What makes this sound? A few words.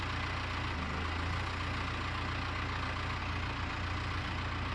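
engine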